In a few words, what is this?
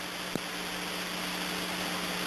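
radio static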